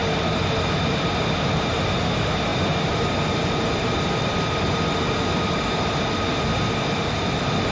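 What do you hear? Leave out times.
F-35A fighter's Pratt & Whitney F135 jet engine spooling up.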